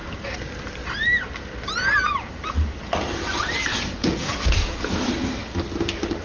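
Newborn kittens mewing: a few short, high-pitched squeaks that rise and fall, one about a second in, a quick cluster just after, and another about three seconds in. Rustling on the blankets with a couple of low bumps follows.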